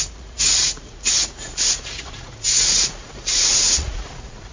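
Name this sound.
spray can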